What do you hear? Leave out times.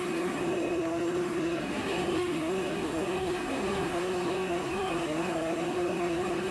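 Table saw ripping Baltic birch plywood.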